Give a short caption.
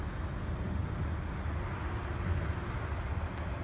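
Steady low outdoor rumble.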